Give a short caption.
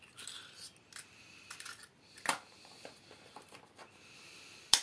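Eggs being tapped and cracked one at a time against the rim of a plastic mixing bowl: scattered sharp cracks and clicks.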